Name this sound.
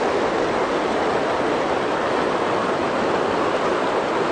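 river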